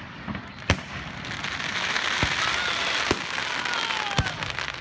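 Aerial fireworks going off: sharp bangs about a second apart over a dense hissing crackle that swells through the middle and stays loud.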